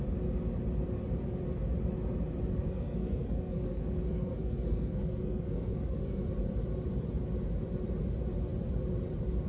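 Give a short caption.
Airliner's jet engines running at low power, heard inside the cabin: a steady rumble with a steady hum over it.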